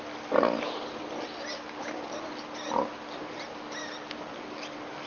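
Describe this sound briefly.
Wild boar piglets grunting and squeaking while they root and forage.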